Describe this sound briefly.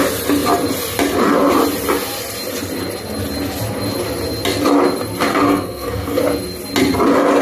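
A metal spatula stirring and scraping mutton masala in an aluminium pressure cooker, in repeated strokes.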